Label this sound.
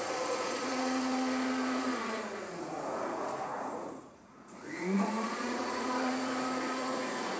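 sewing machine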